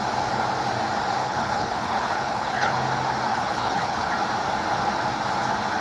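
Steady background noise with a low hum and no speech, with one faint click about three seconds in.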